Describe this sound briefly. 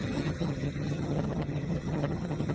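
Loaded dump truck's diesel engine running as it pulls away, under a steady low rumble of wind on the microphone.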